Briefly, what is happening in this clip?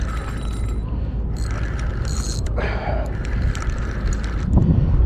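Spinning reel being cranked steadily, its gears ticking as the line is wound in on a hooked coho salmon.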